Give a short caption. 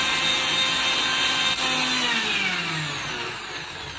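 Electric mixer grinder blending apple pieces in its jar, the motor running at a loud, steady whine.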